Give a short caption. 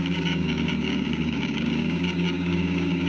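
Quadcopter drone's electric motors and propellers buzzing loudly and steadily, close to the microphone because the camera rides on the drone.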